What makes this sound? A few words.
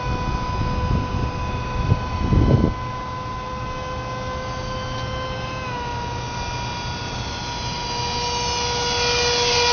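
RC airplane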